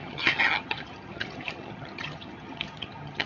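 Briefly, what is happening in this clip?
A hand mixing raw mutton, potato and tomato marinade in a pan.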